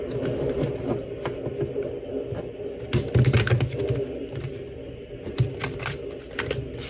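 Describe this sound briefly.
A deck of tarot cards being shuffled by hand: irregular bursts of quick card flicks and taps, with short pauses between.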